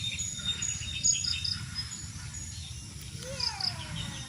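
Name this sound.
rooster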